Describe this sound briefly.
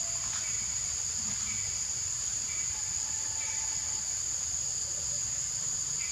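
Steady high-pitched drone of forest insects such as cicadas or crickets.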